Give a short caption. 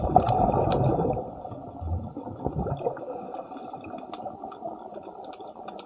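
Underwater sound of a diver's breathing regulator.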